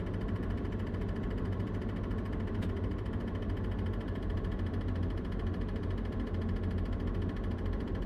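Liebherr LTM 1250-5.1 mobile crane's diesel engine running steadily, heard from inside the operator's cab, with one faint click about two and a half seconds in.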